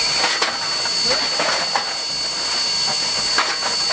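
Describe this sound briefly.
Freight train rolling past, its wheels rumbling and clattering on the rails.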